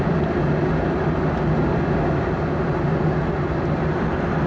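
Steady cabin noise of a Boeing 717 airliner in cruise: a constant rush of airflow with an even low hum underneath.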